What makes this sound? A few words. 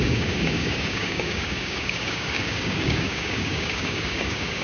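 thunder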